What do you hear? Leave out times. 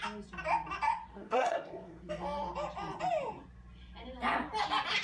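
A woman and a baby laughing.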